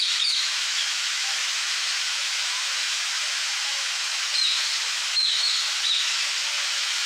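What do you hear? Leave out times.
Fountain jet splashing down into its basin, a steady hiss of falling water.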